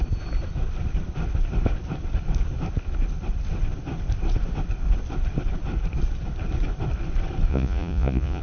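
Steady rumble and rattle of a camera strapped to a moving dog's back, jolting with its strides, with scattered clicks and knocks through it.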